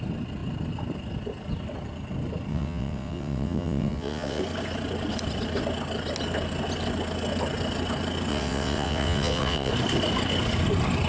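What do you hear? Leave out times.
A boat's engine running steadily at low revs.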